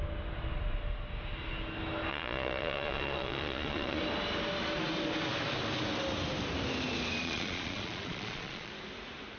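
Antonov An-124's four Progress D-18T turbofan engines on final approach, passing low overhead: a loud roar with steady whining tones that drop in pitch as it goes by, then fading away over the last couple of seconds.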